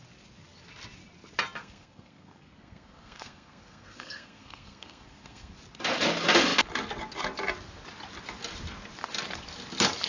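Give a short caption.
Camp cookware and utensils clinking and clattering in irregular knocks, with a few louder, busier stretches of handling noise.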